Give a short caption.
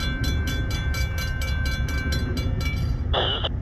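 Railroad grade-crossing warning bell ringing in rapid, evenly spaced strokes while the crossing gates come down.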